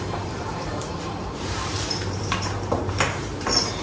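Pen writing on paper with soft paper handling and a few light taps, over a faint steady low hum of room noise.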